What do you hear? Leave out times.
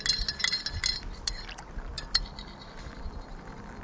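A utensil stirring briskly in a ringing container.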